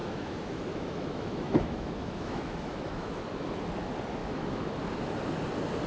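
Ocean swell washing and surging against a rock ledge in a steady rush, with wind buffeting the microphone. About one and a half seconds in, a short rising squeak.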